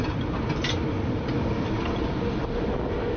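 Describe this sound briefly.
Subway train running underground: a steady, loud rumble of the wheels on the rails and the car body, heard from inside the carriage.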